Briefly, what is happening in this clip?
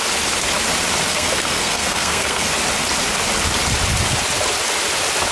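Steady rain falling, an even hiss.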